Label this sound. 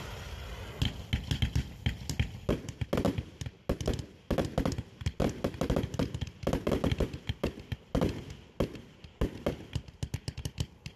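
popping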